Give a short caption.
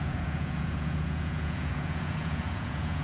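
Diesel tractor pulling a liquid-manure tanker, its engine running steadily.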